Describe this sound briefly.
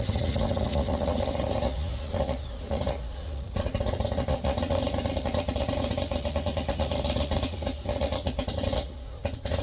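Mazda 13B twin-rotor turbo rotary engine catching and running on its first start, very loud and raw with no exhaust fitted past the downpipe, kept alive on the throttle.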